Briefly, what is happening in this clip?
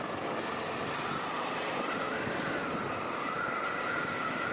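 Honda XL650V Transalp's V-twin engine running as the motorcycle rides along at low speed, with wind rushing over the microphone.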